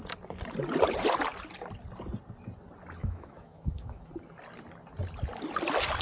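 Kayak paddle strokes splashing through icy water with floating brash ice: two swells of splashing, each about a second long, one early and one near the end, with scattered low knocks in between.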